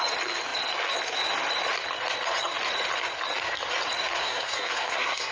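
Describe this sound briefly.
Close-miked eating of panipuri: crisp puri shells dunked in spicy water crunching and being chewed, a dense run of crackles and wet mouth sounds.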